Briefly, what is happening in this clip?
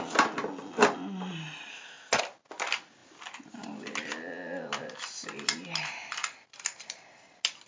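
Makeup containers and packaging being rummaged through and handled on a table: a string of clicks, taps and crinkling, with a soft low voice mumbling in between.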